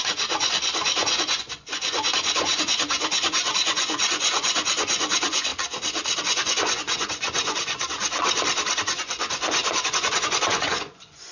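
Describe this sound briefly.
Hand saw cutting into a wooden bowl blank.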